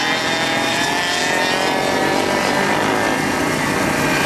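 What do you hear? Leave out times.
Several small two-stroke engines of Go-Ped gas scooters racing, their buzz rising and falling in pitch as they rev through the corners.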